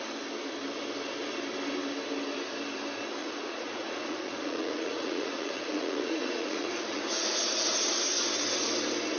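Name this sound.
electric train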